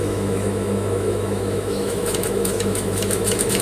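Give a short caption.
Industrial sewing machine running steadily as it stitches binding onto fabric: a constant motor hum under the rapid chatter of the needle.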